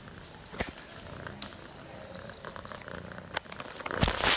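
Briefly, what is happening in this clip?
Domestic cat purring close to the microphone.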